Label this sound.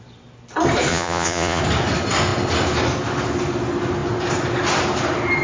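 garage door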